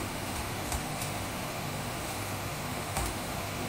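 A few faint, sparse clicks of a stylus tapping on a tablet screen during handwriting, over a faint steady hum; otherwise near silence.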